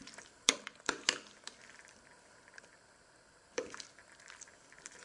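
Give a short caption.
Metal utensil mashing potatoes in a stainless steel saucepan: irregular clinks and scrapes of metal against the pot.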